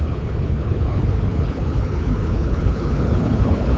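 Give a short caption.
City street traffic.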